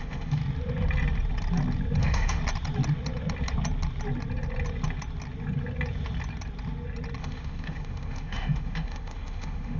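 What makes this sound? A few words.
wind and water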